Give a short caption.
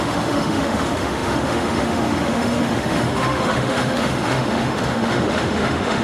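A freight train loaded with railway sleepers rolling past, its wagon wheels clattering over the rail joints in a steady rhythm.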